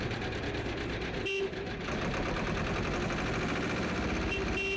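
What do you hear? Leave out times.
A vehicle engine running steadily, with a horn tooting.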